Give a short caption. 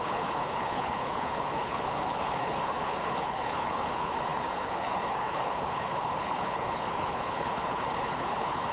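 Running noise inside the cabin of a KiHa 40 diesel railcar at speed. The N-DMF13HZI diesel engine and the wheels on the rails make a steady, loud roar that does not change.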